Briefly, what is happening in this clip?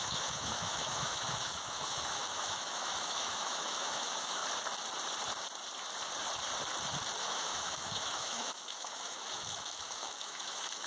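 Heavy rain falling steadily, an even hiss.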